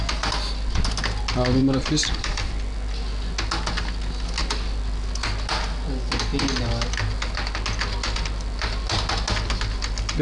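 Computer keyboard typing: irregular runs of key clicks as text is entered, over a steady low hum.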